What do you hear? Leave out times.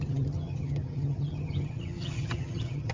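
Hands handling and peeling vinyl stickers and their paper backing and rubbing them flat onto a wooden boat wall: a run of crinkles, rubs and small taps over a low steady rumble.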